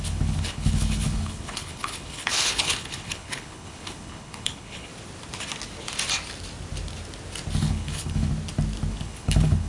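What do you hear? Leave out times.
Elephant-hide paper being folded and creased by hand.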